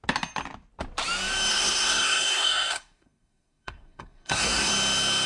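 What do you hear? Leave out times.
DeWalt brushless cordless drill backing TimberLOK lag screws out of a wooden stump in three short runs.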